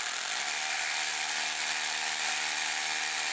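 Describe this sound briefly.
Power drill with a 6 mm masonry bit boring a pilot hole into concrete. It starts up at once and runs steadily at full speed.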